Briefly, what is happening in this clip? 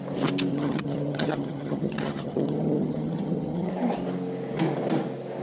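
Footsteps climbing carpeted stairs and walking across carpeted floors, with a few scattered knocks and thuds, over a steady low hum.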